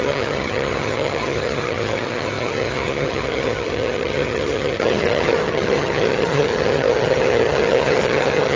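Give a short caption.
O gauge model steam locomotive pulling passenger cars along three-rail track: a steady running hum and wheel noise.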